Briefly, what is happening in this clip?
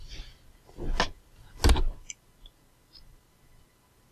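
Scattered clicks of a computer mouse.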